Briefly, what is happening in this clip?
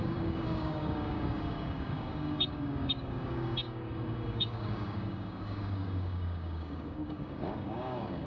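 Yamaha FZ6 inline-four engine under heavy wind rush, its pitch falling steadily as the motorcycle slows down from highway speed.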